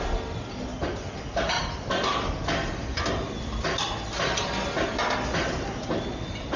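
Irregular metallic clanks and knocks, several a second, from someone climbing steel scaffolding stairs, over a steady low rumble.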